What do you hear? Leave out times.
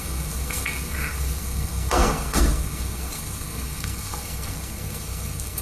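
Eggs being cracked one by one on the edge of a non-stick pan.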